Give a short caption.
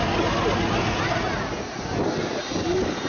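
Passenger ferry's diesel engine running with a steady low hum.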